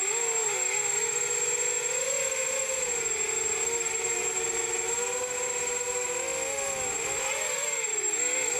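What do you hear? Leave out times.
FPV racing quadcopter's motors and propellers whining as it flies.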